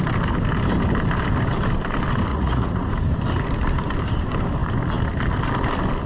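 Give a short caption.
Mountain bike riding down a dirt trail: a steady loud rumble of tyres and air rushing past, with frequent clicks and rattles from the bike.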